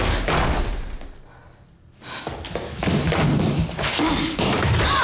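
Physical scuffle: bodies thudding and knocking against each other and the room as people grapple, loud at first, dropping off briefly about a second in, then picking up again.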